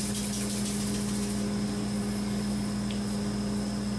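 Steady low hum of a running kitchen appliance motor, one pitched tone with overtones. Faint quick clicks come in the first second and a half.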